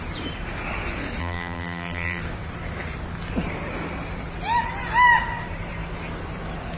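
Steady high-pitched insect drone, with a bird calling twice in quick succession about five seconds in; the second call is the loudest sound.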